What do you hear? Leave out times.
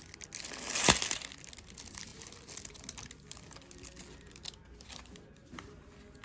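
Bagged comic books being flipped through by hand in a wooden bin: the plastic sleeves crinkle and the boarded comics slap and click against each other.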